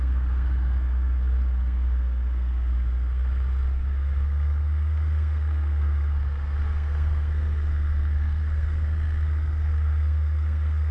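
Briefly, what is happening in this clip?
Vittorazi Moster 185 paramotor's single-cylinder two-stroke engine and propeller running steadily in flight.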